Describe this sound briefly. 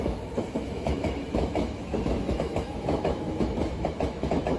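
A ten-car Hankyu Kobe Line electric train, an 8200-series set coupled to a 7000-series set, pulling out along the platform and gathering speed. The wheels clack over the rail joints, and the motors whine, rising in pitch as it accelerates.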